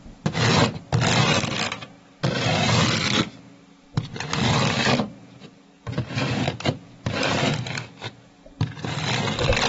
Sound effects > Human sounds and actions
Clawing or scratching at wood wall. Used for a monster trying to get through a wall.
casket, Clawing, monster, scratching, wood